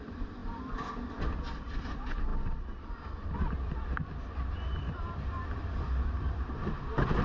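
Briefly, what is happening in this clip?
Water sloshing and splashing around a log flume boat as it floats through the flume's water channel, over a steady low rumble.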